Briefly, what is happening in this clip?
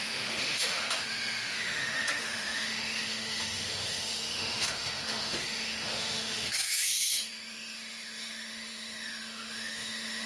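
A 1988 Mori Seiki MH50 horizontal machining centre cutting metal under coolant: a steady hum with a wavering high whine and a spray-like hiss.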